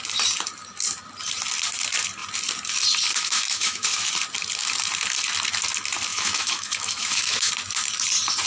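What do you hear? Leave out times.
Scissors snipping through a parcel of cardboard and packing tape, with the tape and plastic wrapping crinkling and tearing as it is pulled open by hand.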